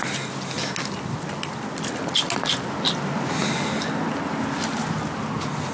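A few faint, scattered clicks and crunchy handling noises from a pressure washer pump's piston half as its pistons are pushed in by hand, over a faint steady hiss.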